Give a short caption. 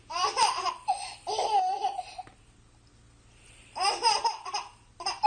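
Baby laughing in two bouts of high-pitched giggles.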